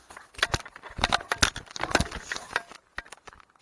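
Handling noise from a camera strapped to a dog: rapid, irregular clicks and knocks as the camera housing and mount bump and rub against the dog's fur. They thin out to a few scattered knocks about three seconds in.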